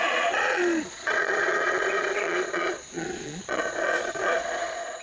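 Howler monkey howling: long, loud roaring calls broken by short pauses about a second in and again around three seconds in, fading near the end.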